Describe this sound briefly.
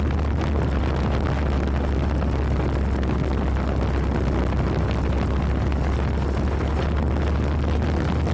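Wind buffeting the microphone of a moving motorcycle, a steady rushing rumble with the ride underneath.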